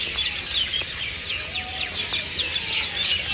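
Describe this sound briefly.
A flock of small birds chirping continuously, with many short, high calls overlapping.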